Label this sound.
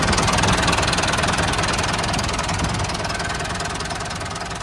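tractor engine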